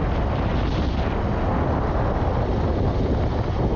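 Steady wind rush buffeting the microphone of a camera riding on a moving vehicle, mixed with the vehicle's running and road noise.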